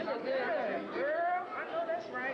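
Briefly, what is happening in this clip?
Several people talking over one another: indistinct conversational chatter.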